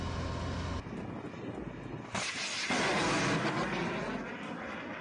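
Tor-M2 air-defence vehicle's engine running with a steady hum, then a surface-to-air missile launching with a sudden loud roar about two and a half seconds in that peaks and slowly fades as the missile climbs away.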